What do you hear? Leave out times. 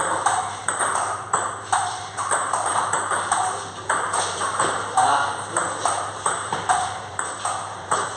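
Table tennis rally.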